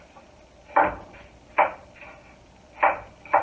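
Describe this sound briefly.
Kitchen knife chopping peeled apple on a wooden cutting board.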